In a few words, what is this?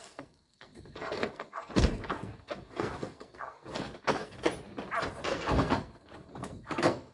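footsteps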